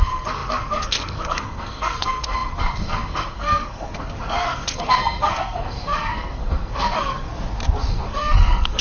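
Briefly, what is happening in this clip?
A flock of brown hens clucking continuously, with many short overlapping calls, while they feed on grain, and occasional sharp clicks.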